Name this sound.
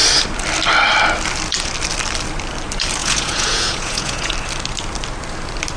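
crab shell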